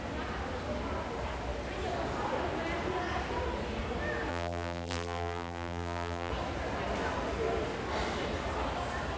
Ambience interior museum cafe
Interior of museum cafe with distant background voices and closer chair scrapes.
Ambience, background, environment, interior, museum, vox